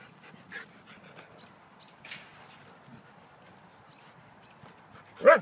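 Dogs playing rough, with faint scuffling and one short, loud bark near the end.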